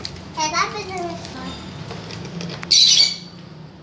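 A small child's high voice calling out, falling in pitch, with further faint children's voices after it; about three seconds in, a short, sharp burst of hissing noise, the loudest sound here.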